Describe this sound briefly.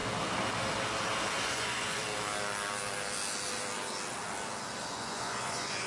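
Strong storm wind buffeting the microphone, a loud steady rushing noise.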